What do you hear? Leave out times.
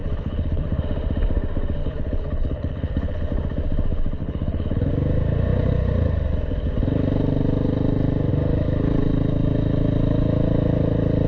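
Dirt bike engine running close up while riding a rough gravel trail, with several sharp knocks and rattles from bumps and stones under the wheels.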